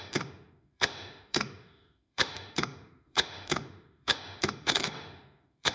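Starter solenoid on a Kawasaki mower engine's starter clacking again and again as it is energised, in groups of two or three sharp clicks about once a second, each with a short ringing tail; the starter motor does not spin. The plunger pulls in, but the contact disc inside is not passing power to the motor: the solenoid is faulty.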